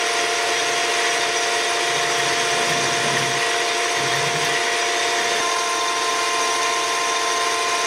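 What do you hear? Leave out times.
Drill press boring into a polished steel fitting held in a vise.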